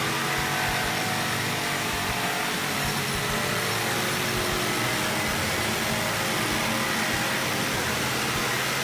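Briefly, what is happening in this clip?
Corded electric jigsaw sawing through a wooden plank.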